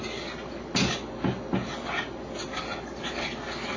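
A utensil stirring a wet, thick food mix in a bowl. There is a sharp clink against the bowl about a second in and two lighter knocks after it, then soft scraping and rubbing.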